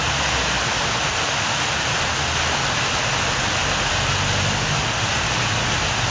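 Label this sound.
ambient noise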